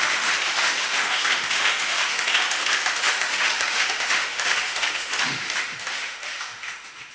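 Concert audience applauding, a dense patter of many hands clapping, fading out over the last two or three seconds.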